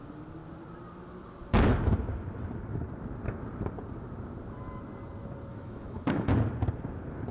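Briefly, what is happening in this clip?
Aerial firework shells bursting in the distance.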